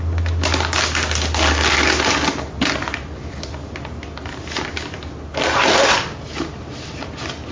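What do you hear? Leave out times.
Plastic bags around keyboard parts crinkling as they are handled, in several rustling bursts.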